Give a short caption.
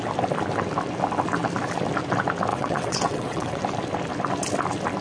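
Thick chicken gravy boiling hard in a steel kadhai: a steady bubbling with many small pops.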